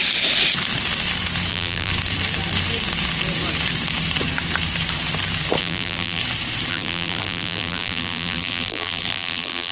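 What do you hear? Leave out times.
Sliced onions and red chili powder sizzling as they fry in a metal wok, stirred with a steel spatula that scrapes and clicks against the pan.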